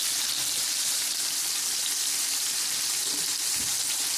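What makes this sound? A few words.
frying food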